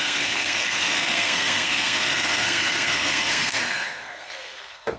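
Heat gun blowing steadily with a faint fan whine, heating a stick-on speedometer dial overlay to activate its adhesive. Switched off with a click a little before four seconds in, then its fan whine falls away as it winds down, followed by a light tap.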